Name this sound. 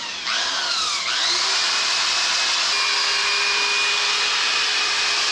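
electric drill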